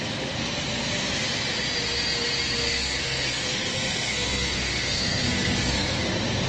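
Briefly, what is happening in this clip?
Turntable pallet stretch wrapper running, its turntable turning the load while the film carriage winds on stretch film: a steady mechanical whirr with a faint, slightly wavering hum.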